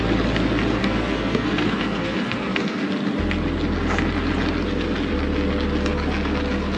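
Model railway milk tank wagons and a brake van rolling past on the track, a steady crackling rattle made of many small clicks as the wheels run over the rails and rail joints.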